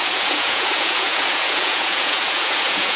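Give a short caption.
Steady rush of water flowing down a creek's cascades, an even hiss that holds level throughout.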